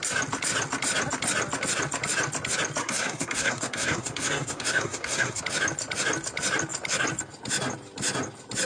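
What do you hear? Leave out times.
Old single-cylinder horizontal diesel engine with heavy spoked flywheels running, its firing strokes beating quickly and evenly.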